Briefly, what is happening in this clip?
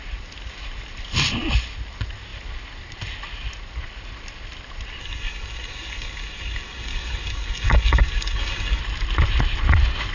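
Mountain bike riding along a dirt forest trail, heard through the rider's action camera: a steady low wind rumble on the microphone with scattered knocks and rattles as the bike hits bumps.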